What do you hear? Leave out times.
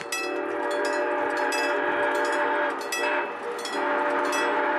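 Southern Pacific 2472's steam whistle blowing for the crossing as the locomotive approaches. Two blasts come early.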